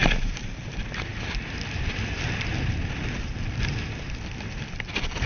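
Wind buffeting a skier's camera microphone, with a steady rumble and the hiss of skis sliding over snow. A sharp knock comes right at the start.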